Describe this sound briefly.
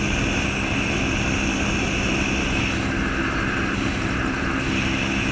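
Gyrocopter's Subaru EA-81 flat-four engine turning a Warp Drive propeller through an NSI gearbox.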